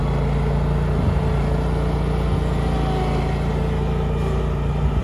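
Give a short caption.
Ferris ISX 2200 zero-turn mower's Kawasaki FT730EFI V-twin engine running.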